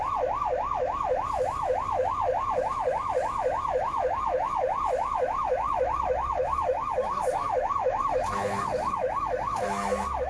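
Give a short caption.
Fire engine's siren heard from inside the cab.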